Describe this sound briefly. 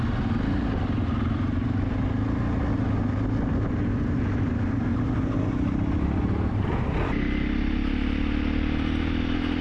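Dirt bike engine running while ridden, heard from on board, its revs rising and falling with throttle and gear changes.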